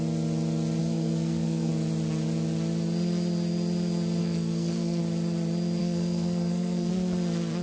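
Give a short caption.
Quadcopter's Sunnysky 980kv brushless motors spinning 10x4.5 APC propellers, a steady buzzing drone heard from on board the craft.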